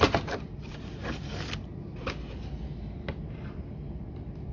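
Handling noise as a plastic fluid tank is taken out of its cardboard box and turned over in the hands: rustling of packaging in the first couple of seconds, then a few single light clicks and knocks about a second apart.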